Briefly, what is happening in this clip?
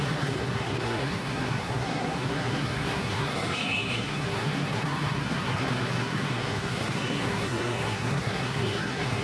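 Dense city street traffic: a steady drone of many motor scooter engines and a passing city bus.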